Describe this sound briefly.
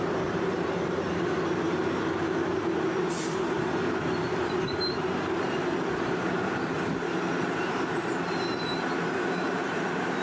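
New Jersey Transit commuter train running loud and steady, slowly growing louder.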